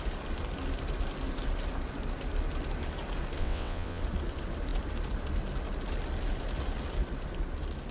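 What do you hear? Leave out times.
Strong wind buffeting the phone's microphone in a snowstorm: a steady, heavy rumble with a rushing hiss.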